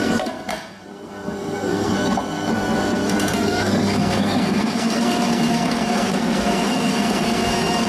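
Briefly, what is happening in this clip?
Bosch MUM 5 kitchen machine running with its dicing attachment, a motor whine over a rushing hum.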